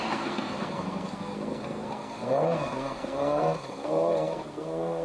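Volkswagen Golf Mk2 rally car's engine at full throttle as it pulls away on gravel. The revs rise and drop three or four times, about once a second, with each gear change.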